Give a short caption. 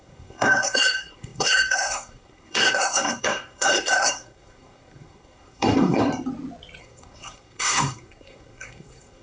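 Stainless steel cookware clanking while cooked macaroni is drained: a pot and a steel mesh strainer knocked and handled, about eight sharp metallic clanks with a ringing tone.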